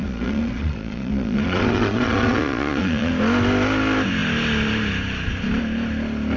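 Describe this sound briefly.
Can-Am Renegade 800R ATV's V-twin engine, heard close from the machine itself, revving up hard and dropping back again and again as the throttle is opened and closed on a dirt track. A few sharp knocks come through from the bumps.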